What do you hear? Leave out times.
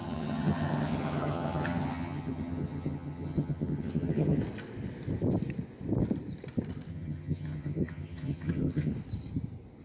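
A car drives past close by.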